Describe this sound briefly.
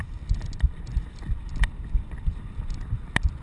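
Mountain bike riding fast over a rough dirt trail, heard from a chest-mounted camera: a steady low rumble of wind buffeting the microphone, with frequent sharp knocks and rattles as the bike hits bumps and rocks.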